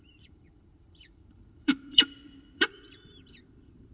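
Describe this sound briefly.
Peregrine falcon feeding its eyases: a string of sharp clicks and snaps as the adult tears prey, mixed with short high chirps, several of them loud.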